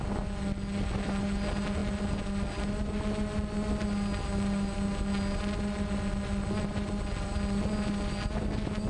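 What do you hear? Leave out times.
Drone's electric motors and propellers humming steadily as it hovers high in the air, heard from a camera mounted on the drone itself.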